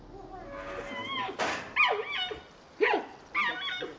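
Giant panda giving a series of short, high bleating calls that rise and fall in pitch, beginning about one and a half seconds in. Bleating of this kind is a panda's breeding-season call.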